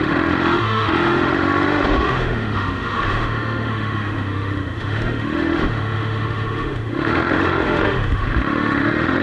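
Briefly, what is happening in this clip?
A 140cc Atomic pit bike's single-cylinder four-stroke engine, ridden on a dirt track, revving up and easing off again and again as the throttle is opened and closed. A few knocks and rattles come from the bike over the rough ground.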